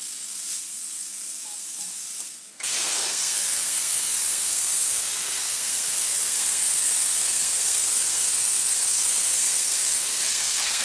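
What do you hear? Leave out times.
CNC plasma cutter torch cutting 2.5 mm 316 stainless steel sheet.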